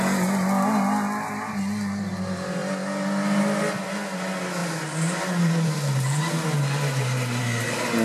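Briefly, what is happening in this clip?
Rally cars driven hard past the spectators one after another, their engines revving up and dropping away again and again through lift-offs and gear changes.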